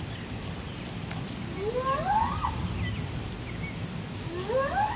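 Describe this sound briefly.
An animal call.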